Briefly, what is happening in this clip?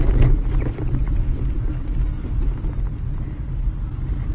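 Wind buffeting the camera microphone and tyre rumble from a bicycle ridden over a rough dirt lot, with frequent knocks from bumps.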